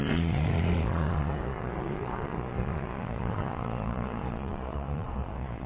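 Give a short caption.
Street traffic.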